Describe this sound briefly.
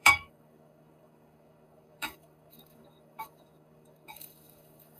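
Stainless steel bowl clinking against a Pyrex glass measuring cup while oil is poured slowly: four light clinks.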